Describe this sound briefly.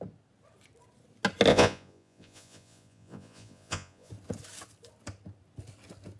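Clear plastic food film being unrolled, crinkled and pressed down by hand, and cut with scissors. It makes a string of sharp crackles and snips.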